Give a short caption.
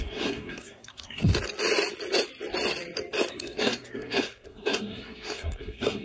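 Crispy coconut rolls crunching in a rapid, irregular run of short crackles.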